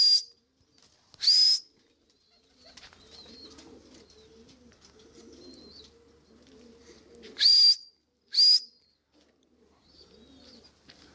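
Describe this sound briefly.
Small birds chirping in quick short calls.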